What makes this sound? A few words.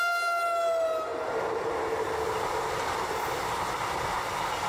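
train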